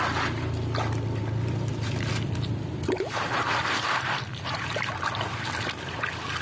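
Water sloshing and trickling out through a woven bamboo sieve tray as it is swirled and lifted in shallow stream water, the small freshwater clams (remis) and gravel shifting on the weave. The sound comes and goes in uneven splashes rather than a steady flow.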